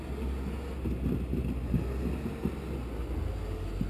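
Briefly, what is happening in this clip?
Lifted pickup truck's engine running at low revs as it crawls over rocks, its note shifting up and down in steps.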